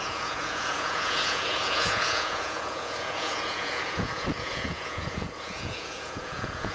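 John Deere combine harvester and the tractor beside it running under load while harvesting and unloading on the go, a steady, dense machine drone. Irregular low thumps come in over the second half.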